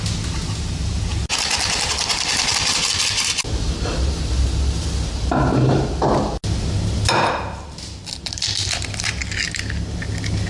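Kitchen handling sounds: flour sifted into a wooden bowl with a fast, even rattle of the sieve, a few knocks and scrapes of utensils, then a sharp crack about two-thirds of the way through as an egg is broken into a bowl, over a low steady hum.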